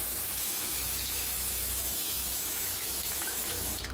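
Black spray paint hissing out in one steady spray; it starts suddenly and cuts off after about four seconds.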